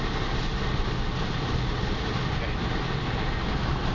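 Steady road and engine noise of a car driving along a highway, heard from inside the cabin.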